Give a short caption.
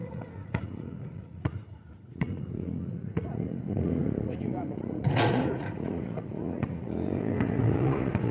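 Basketball dribbled and bouncing on an outdoor asphalt court during one-on-one play: many short sharp knocks at an uneven pace.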